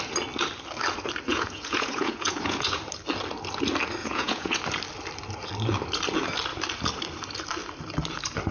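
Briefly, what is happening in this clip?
Crispy fried chicken drumsticks being bitten and chewed: a steady run of close crunches and chewing clicks.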